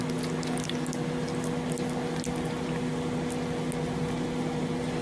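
Steady low hum, with scattered faint small clicks and wet smacks.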